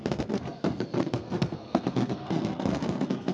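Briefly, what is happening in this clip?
Dense barrage of fireworks: shells bursting and crackling in rapid, overlapping succession with no pause. A few whistles slide through the bursts.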